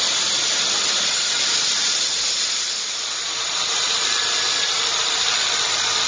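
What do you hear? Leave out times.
A band sawmill running.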